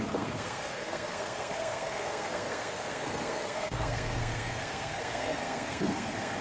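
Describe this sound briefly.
Large band saw mill running and sawing through a big red hardwood log, a steady hissing whir with frequent short knocks and clunks from the log and its carriage.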